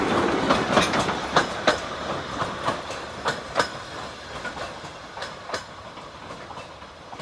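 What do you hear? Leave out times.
Narrow gauge train coaches rolling past and away, wheels clicking irregularly over the rail joints. The rumble and clicks fade steadily as the train recedes.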